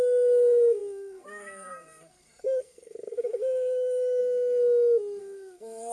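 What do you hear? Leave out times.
Puter pelung ringneck dove calling.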